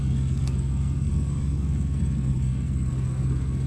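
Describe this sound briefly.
Diesel engines of a JCB backhoe loader and a tractor running steadily close by, a low even rumble that does not rise or fall as the backhoe digs and swings its bucket.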